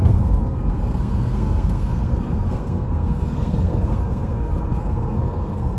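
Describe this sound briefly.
Steady low road rumble heard from inside a car driving on wet pavement: engine and tyre noise with no sudden events.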